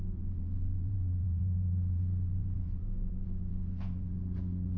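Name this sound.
machinery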